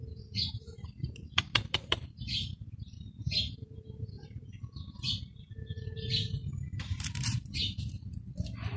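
A small bird chirping over and over, short high chirps about once a second. A quick run of four sharp clicks comes about two seconds in, and a scratchy rustle about seven seconds in.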